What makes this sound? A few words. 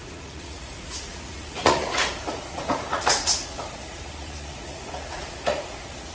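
room tone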